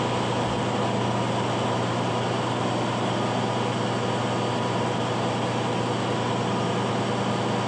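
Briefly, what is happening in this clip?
Claas combine harvester running with a steady, unchanging hum while its Geringhoff folding corn head unfolds hydraulically.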